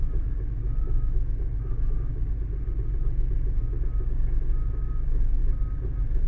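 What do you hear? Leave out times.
Excavator diesel engines running steadily with a low rumble.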